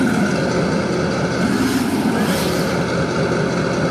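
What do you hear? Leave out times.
Engine sound module on a 1/16 MN D90 RC crawler, its small speaker playing a simulated truck engine running steadily.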